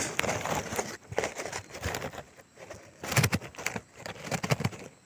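Dry leaves and forest-floor litter rustling and crackling under hands working a rope snare, with a few sharper knocks, the loudest near the end.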